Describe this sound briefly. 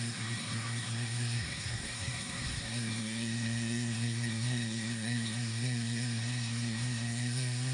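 Traxxas TRX 15 two-stroke nitro model engine running on a bench test stand, holding a steady idle.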